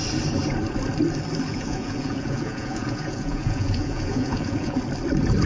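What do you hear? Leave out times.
Scuba diver breathing through a regulator, heard underwater.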